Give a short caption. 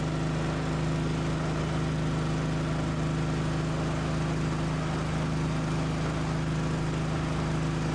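Kohler 30 hp V-twin engine of a hot-water pressure washer running steadily.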